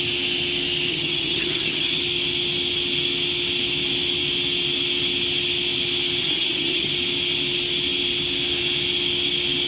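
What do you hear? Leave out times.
Stationary JNR 115 series electric train idling at the platform, its underfloor equipment giving a steady hum with a held mid tone and a high whine.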